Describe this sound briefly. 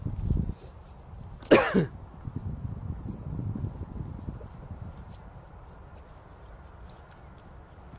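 Low, irregular rumbling on the microphone.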